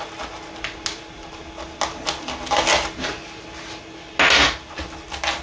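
Gloved hands pulling dense closed-cell foam out of a shaped cut-out: faint rustles and scrapes of the foam, with one short, louder scrape about four and a half seconds in.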